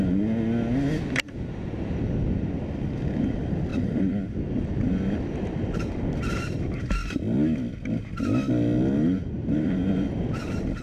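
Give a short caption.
KTM dirt bike engine on the move, revving up and falling back over and over as the throttle is worked.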